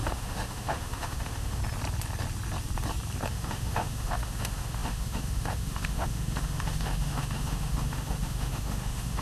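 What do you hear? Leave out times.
Steady low rumble of wind on the microphone.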